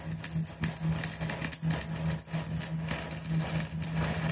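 A workshop machine running with a steady pulsing hum and frequent light clicks.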